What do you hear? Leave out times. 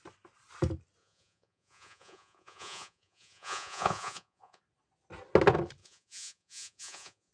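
Cardboard packaging rustling and scraping in short bursts as chainsaw parts are lifted out of the box, with a few dull knocks of plastic against cardboard.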